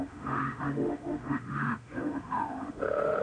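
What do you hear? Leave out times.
A voice making short wordless grunting sounds, several in a row.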